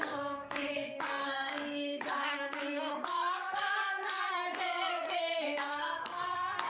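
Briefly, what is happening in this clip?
A group of women singing a devotional Hindu bhajan together, clapping their hands in a steady beat.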